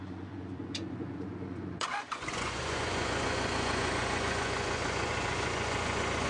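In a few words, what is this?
diesel engine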